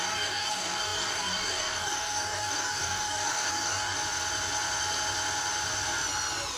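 KitchenAid stand mixer's electric motor running with a steady whine as the paddle beats flour into a butter, sugar and egg mixture. The whine drops in pitch near the end.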